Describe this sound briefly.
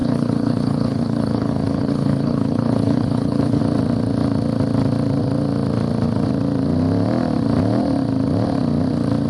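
Motorcycle engine running steadily under way, heard close up.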